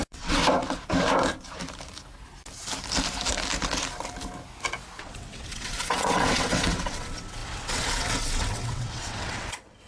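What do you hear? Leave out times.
A chef's knife slices crisply through a half head of cabbage onto a wooden board in a run of crunching cuts, with one sharp knock.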